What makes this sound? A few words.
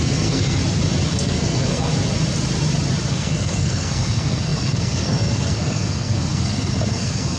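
background noise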